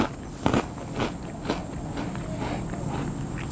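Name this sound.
chewing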